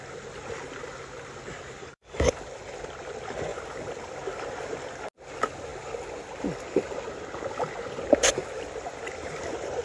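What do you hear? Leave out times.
Small sea waves lapping and washing against shoreline rocks, with a few sharp knocks or clicks of handling on top.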